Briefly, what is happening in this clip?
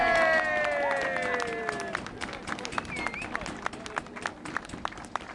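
A group of voices giving one long cheer that falls in pitch.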